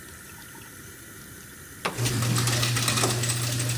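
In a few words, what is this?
running water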